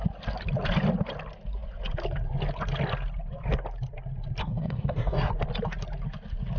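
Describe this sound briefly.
Water sloshing, gurgling and bubbling around a partly submerged camera, with frequent sharp splashes and knocks as a crowd of large feeding carp and striped bass churn the water.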